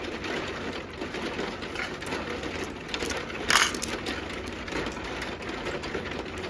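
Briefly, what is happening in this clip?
Mahjong tiles clicking and clacking as players draw, arrange and discard them on an automatic mahjong table: a steady run of light clicks.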